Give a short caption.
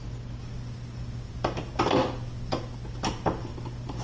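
Scattered clicks and light metallic clinks of a screwdriver and loose screws being handled, with a few sharper knocks.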